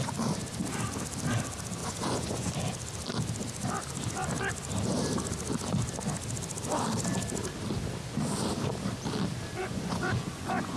Corte, France - Lavu di Ninu
Sounds of a cow grazing near the Lake Nino, one of Corsica's most stunning mountain lake, accompanied by the bells of a herd of goats, cawing crows and flying-by insects.
Recorded on a Sound Devices MixPre-6 with a pair of Uši Pro / AB stereo setup.